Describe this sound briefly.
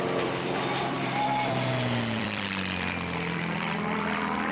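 A P-51D Mustang's Packard Merlin V-12 engine at display power in a low fly-past.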